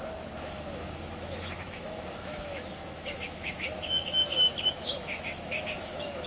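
Birds calling: a low call repeated about twice a second in short runs, with higher chirps and a brief high whistle in the middle.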